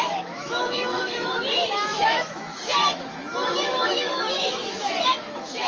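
A roomful of young children talking and calling out at once, many voices overlapping, with a few louder shouts.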